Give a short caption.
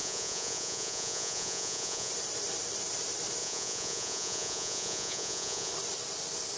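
Compressed-air vacuum brake bleeder hissing steadily as it draws old brake fluid out through the caliper's bleeder nipple.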